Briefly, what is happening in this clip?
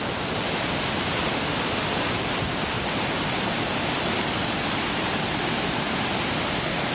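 Steady rushing roar of a waterfall in full spate, swollen by heavy rain, the floodwater pouring down a series of rock cascades.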